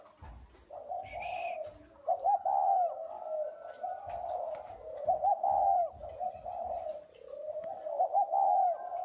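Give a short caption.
Caged spotted doves cooing in repeated phrases with hardly a break.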